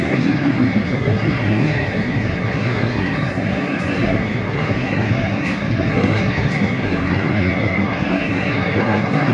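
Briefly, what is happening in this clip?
Double-stack intermodal freight cars rolling past at a grade crossing: the loud, steady noise of steel wheels on rail.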